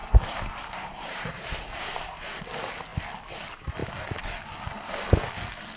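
Footsteps crunching through fresh snow: a crackly crunch at each step, with a low thud under some footfalls.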